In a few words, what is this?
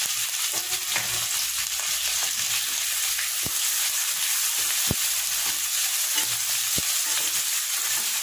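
frying onions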